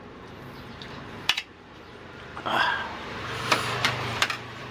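Metal spoon scooping rice, scraping and clinking against the plate and metal table top, with a few sharp clinks about one and a half seconds in and again over the last couple of seconds. A faint low hum sits underneath in the second half.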